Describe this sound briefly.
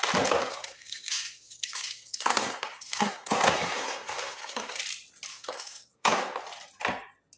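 Hands crushing and crumbling brittle dry chunks of khadi mitti (white chalk clay) in a plastic basin: a dense run of dry crunching and crackling.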